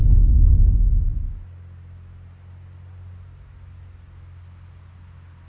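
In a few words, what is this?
car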